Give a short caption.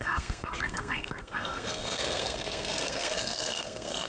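Whispering close to a furry-windscreen microphone.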